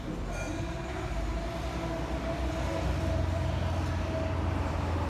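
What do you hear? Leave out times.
Low, steady rumble of a heavy road vehicle's engine with a steady whine over it.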